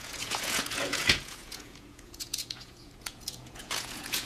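A thin, wrap-like plastic bag of model kit parts crinkling and crackling as it is cut open and pulled apart, with a sharp thump about a second in.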